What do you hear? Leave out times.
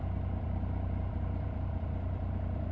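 Scania R450 truck's diesel engine idling with a steady low drone while the hydraulics fold the rear truck-mounted attenuator cushion upright.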